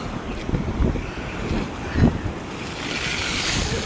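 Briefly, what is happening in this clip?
Rough sea surf rushing and breaking against the sea wall.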